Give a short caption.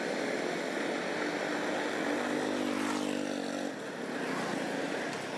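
Street traffic.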